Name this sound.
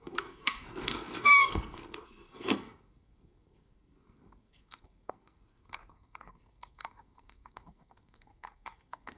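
dog chewing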